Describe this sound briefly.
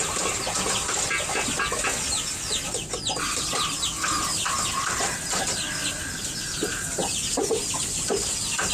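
Domestic chickens clucking on and off, mixed with many light clicks and scuffs.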